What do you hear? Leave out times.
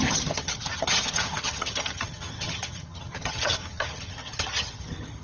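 Hands fitting an engine ignition coil against the flywheel with a paper spacer: small metal clicks, taps and paper rustling.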